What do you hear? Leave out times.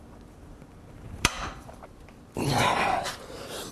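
Hand tools knocking and clicking on a motorcycle's rear suspension linkage bolts as the linkage-arm nuts are worked to break them loose.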